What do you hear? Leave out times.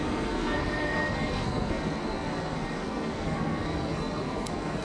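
Steady, loud machinery drone of a crane working a 12 m³ remote-control clamshell grab in coal as the grab closes and is hoisted.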